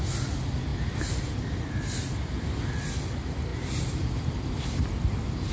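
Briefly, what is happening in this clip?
Outdoor ambience with a steady low rumble of wind on the microphone.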